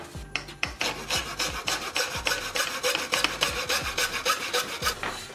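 Hacksaw cutting through white trim molding with rapid, even back-and-forth strokes, stopping shortly before the end.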